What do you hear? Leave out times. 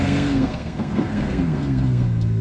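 Toyota Tacoma pickup's engine revving as the truck drives through a muddy off-road hole.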